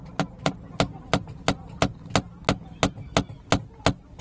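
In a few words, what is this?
hammer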